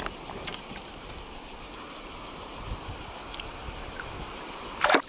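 Insects chirring in a steady, rapidly pulsing high chorus. Near the end a brief, loud rush of noise cuts across it.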